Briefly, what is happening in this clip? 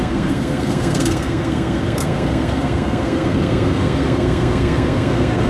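Steady low hum of background room noise.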